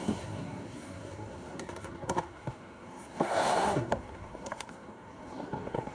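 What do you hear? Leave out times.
LG Direct Drive F1222 front-loading washing machine tumbling its wash load.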